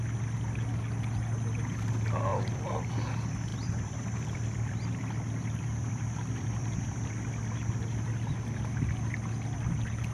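Steady open-air ambience beside a rice paddy: a low steady hum and a thin high steady whine over a soft hiss, with two short calls about two seconds in.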